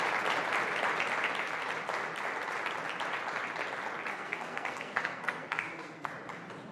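Audience applauding: a dense patter of hand claps that slowly thins and fades, leaving a few separate claps near the end.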